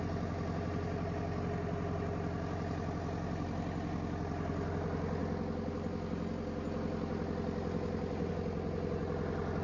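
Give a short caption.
Ford Major tractor engine running steadily at low, even revs, held in low gear on a slow descent.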